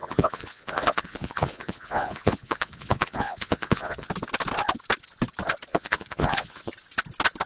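Plastering trowel working plaster onto a wall: a quick, irregular run of clicks, taps and short scrapes.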